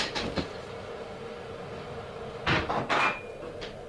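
Soft rustling at the start, then two sharp knocks about half a second apart, the second with a short ringing note after it: a cupboard door being shut and crockery knocking while tea is made.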